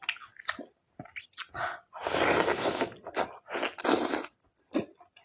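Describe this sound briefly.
Close-up eating: wet chewing, lip smacks and mouth clicks from a person eating dhido and mutton curry by hand.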